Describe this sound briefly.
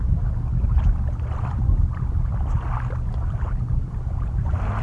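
Wind rumbling on the microphone over small waves lapping at a lake shore.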